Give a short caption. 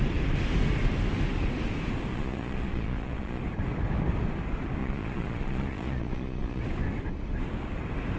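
Wind noise from the airflow of a paraglider in flight buffeting the camera's microphone: a loud, steady rush that rises and falls in strength.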